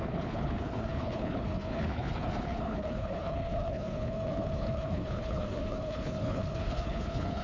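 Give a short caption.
FPV drone's motors and propellers whining at a steady, slightly wavering pitch as the throttle shifts, over a rush of air.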